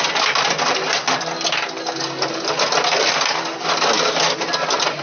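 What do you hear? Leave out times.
Gretzky rod table hockey game in play: fast, irregular clattering and clicking as the plastic players are spun and slid on their metal rods and the puck is knocked about the rink.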